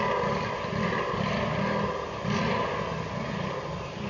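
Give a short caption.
Fallow deer buck in rut groaning.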